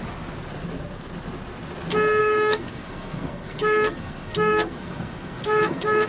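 Car horn honking while the headlight switch knob is turned: one long honk, then four short ones in two quick pairs. The horn sounding as the headlight switch moves points to an electrical fault in the vehicle's wiring.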